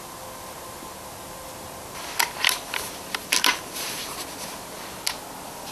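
Sharp metallic clicks from the Walther Rotex RM8 PCP air rifle's side-lever action being worked to chamber the next pellet: two quick clicks about two and a half seconds in, a louder close pair a second later, and a single click near the end.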